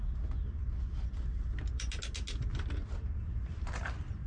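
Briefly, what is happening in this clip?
Harbor Freight torque wrench's ratchet head clicking in short quick runs and single clicks as it tightens main breaker lug screws, over a steady low rumble.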